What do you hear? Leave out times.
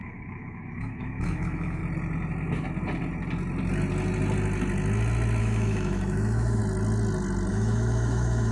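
JCB 3DX backhoe loader's diesel engine running and revving up and down as it works its front loader bucket through a load of soil.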